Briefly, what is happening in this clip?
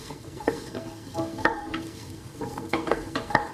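Chopped potato, carrot and onion pieces sizzling as they are sautéed in a metal pan.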